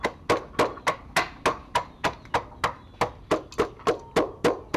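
Wooden pestle pounding crabs in a metal pot with steady strokes, about three or four a second, each thud ringing briefly off the pot. The crabs are being crushed to free the meat, done by hand for lack of a grinder.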